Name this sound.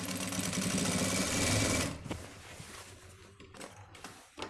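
sewing machine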